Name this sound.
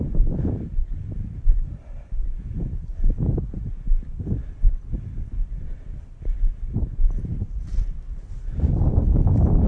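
footsteps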